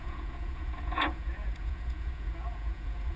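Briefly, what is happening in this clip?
Off-road truck driving slowly over dirt tracks, heard from a camera mounted low on the door: a steady low rumble of engine and tyres.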